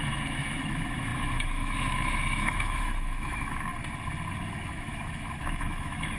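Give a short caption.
Onboard sound of a Harley-Davidson police motorcycle's V-twin engine running at low, steady speed, its pitch rising and falling gently with the throttle through tight turns. The engine is heard from a camera mounted on the bike behind the windshield.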